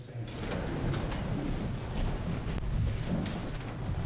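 A congregation standing up from the pews: a rush of shuffling feet, rustling clothes and creaking seats that starts about half a second in, with one sharp knock near the middle.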